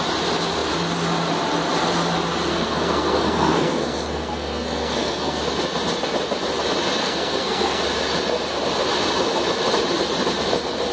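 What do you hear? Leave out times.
WAP-4 electric locomotive accelerating a train up the adjacent track.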